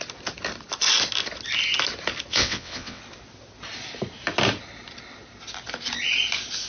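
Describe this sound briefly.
Iron-on vinyl and a cutting mat being handled on a tabletop: irregular rustles, crinkles and taps.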